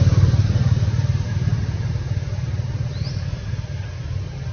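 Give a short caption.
A motor vehicle's engine passing by off-screen.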